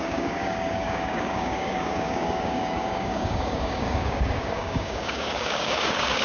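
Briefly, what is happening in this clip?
A tubewell pump running with a steady hum and a faint high whine.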